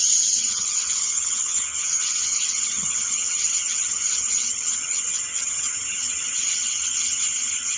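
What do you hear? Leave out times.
Iwata CM-SB airbrush spraying paint: a steady hiss of air through the brush.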